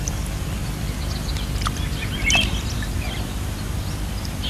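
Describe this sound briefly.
Wetland ambience: scattered high bird chirps and short trills over a low steady hum, with a few sharp clicks.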